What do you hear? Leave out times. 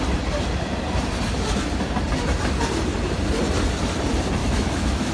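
Freight train of tank cars and covered hoppers rolling past, a steady heavy rumble with the wheels clacking over rail joints.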